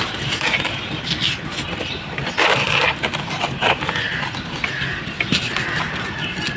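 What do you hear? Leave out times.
Gritty sand-cement balls being crushed and crumbled dry in a tub: irregular crisp crunches and crackles.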